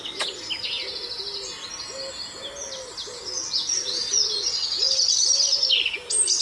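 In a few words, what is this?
bird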